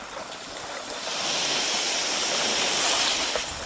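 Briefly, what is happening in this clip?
Small waves washing onto the beach, with a dog splashing through the shallows and wind rumbling on the microphone.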